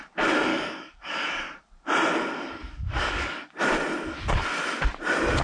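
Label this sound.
breathing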